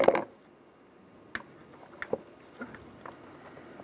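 Engine oil filler cap being twisted off by a gloved hand and lifted out of the valve cover: a handful of light, separate plastic clicks and taps.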